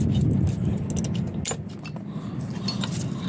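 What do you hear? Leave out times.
Power Stop brake pads with steel backing plates clicking and clinking against the metal caliper bracket as they are snapped into place on a front disc brake.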